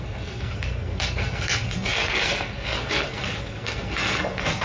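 Newspaper wrapping on a book parcel rustling, crinkling and tearing as it is cut open with scissors, with a few sharp clicks.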